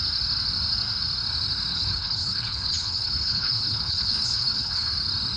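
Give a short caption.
A steady, high-pitched chorus of insects that runs on unbroken, with a few faint short chirps scattered over it.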